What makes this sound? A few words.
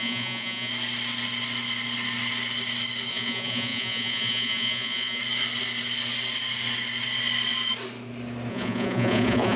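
band saw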